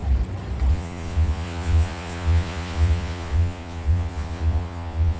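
Small waves lapping, a soft, even wash of water. Under it runs a low, regular throb, about two pulses a second, which is the loudest sound.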